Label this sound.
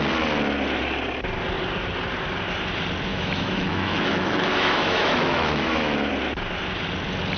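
airplane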